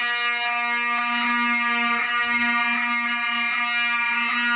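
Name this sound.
fire alarm horn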